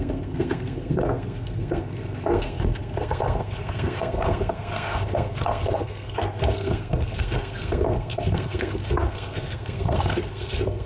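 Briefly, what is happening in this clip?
Raw butternut squash cubes being turned and rubbed by a gloved hand in a metal roasting tray: pieces knocking and scraping against each other and the tray in irregular soft clatters, over a low steady hum.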